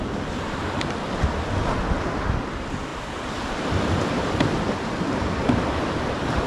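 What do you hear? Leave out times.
Small surf breaking and washing up a beach, swelling and easing, with wind buffeting the microphone.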